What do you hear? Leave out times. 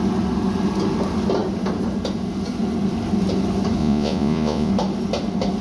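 Wok range in a commercial kitchen: a steady hum and rush from the gas burners, with frequent clanks and scrapes of metal ladles against woks and food sizzling in the woks.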